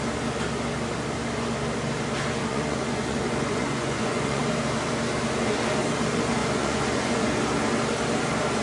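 Steady mechanical hum and rush of a fan-driven fruit-drying room, with a few constant tones in it. It stops abruptly near the end, giving way to much quieter open-air background.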